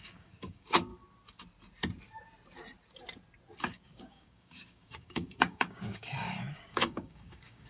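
Metal clicks and knocks of drum brake shoes and their spring hardware being worked into place on the backing plate by hand: about half a dozen sharp clicks spread through, the loudest about a second in.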